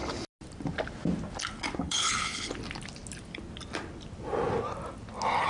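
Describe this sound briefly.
Close-miked eating of jjapaghetti black-bean noodles with kimchi.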